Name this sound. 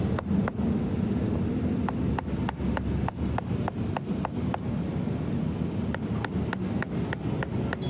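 hammer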